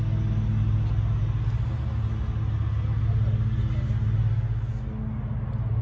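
A steady low engine hum, even in pitch and loudness.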